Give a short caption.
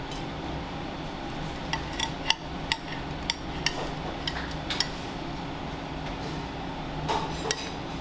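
Metal utensils and a metal pan clinking and knocking against each other and a ceramic bowl while sauced pasta is served, in scattered taps over a steady low hum.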